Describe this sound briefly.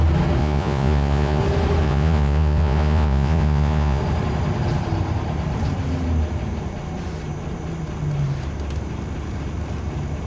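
Scania L94UB bus's rear-mounted diesel engine heard from inside the passenger saloon, running under way. Its pitch rises and falls with the revs.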